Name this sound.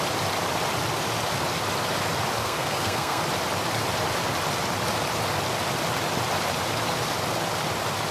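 river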